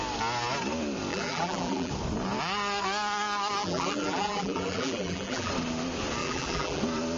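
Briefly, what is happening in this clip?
Off-road dirt bike engines revving up and down continuously through a tight trail.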